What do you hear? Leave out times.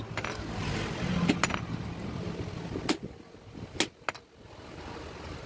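Hand hammer striking a red-hot steel adze (bashula) blade on an anvil: a few scattered blows.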